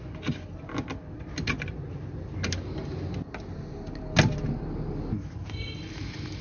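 Scattered sharp clicks and taps of plastic cable connectors and a circuit board being handled inside a DVD player's sheet-metal chassis, about half a dozen, the loudest about four seconds in. A short high scrape near the end.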